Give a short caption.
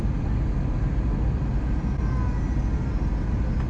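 Steady low rumble of a jet airliner's cabin in flight on descent.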